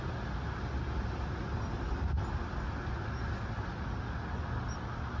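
Steady road traffic noise with a low rumble, and a brief low thump about two seconds in.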